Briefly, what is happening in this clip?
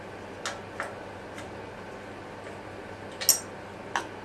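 Scattered sharp metal clicks and taps from an Allen key being worked a short turn at a time in a band saw's motor-securing bolt, loosening it so the motor can move for a belt speed change; the clicks come irregularly.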